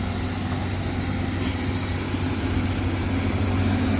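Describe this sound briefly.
Diesel engine of a Shacman heavy-duty truck idling steadily.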